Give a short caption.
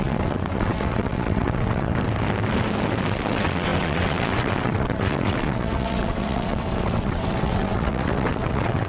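Multirotor drone's electric motors and propellers heard from the camera it carries: a loud, steady whir with wind rushing over the microphone.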